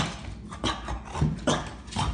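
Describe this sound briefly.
French bulldog barking excitedly in short irregular bursts, with its nails clicking on a hardwood floor.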